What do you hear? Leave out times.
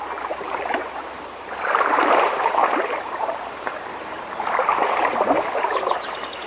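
Shallow river water.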